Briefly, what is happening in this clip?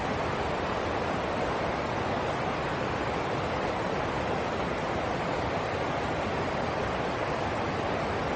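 Shallow rocky stream rushing over a small cascade and rapids: a steady, even rush of water.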